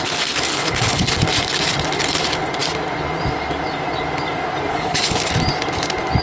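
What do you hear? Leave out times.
Hands handling packaging: a clear plastic bag crinkling and rustling and a cardboard box being opened and moved, with scattered clicks and a few soft knocks.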